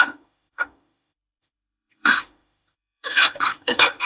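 Eating with metal spoons and forks from ceramic plates: short, separate clicks and scrapes, a few spread out and then a quick run of them near the end.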